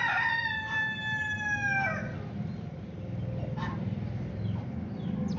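Rooster crowing once at the start, a long call of about two seconds that falls slowly in pitch, followed by a few short clucks.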